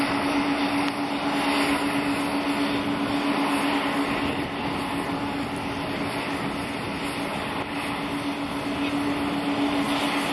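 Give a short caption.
Boeing 737's CFM56 turbofan engines running at taxi idle: a steady hum with a low droning tone over a jet hiss.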